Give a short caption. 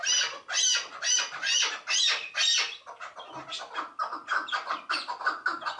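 Chukar partridge calling. It gives a few loud, harsh calls.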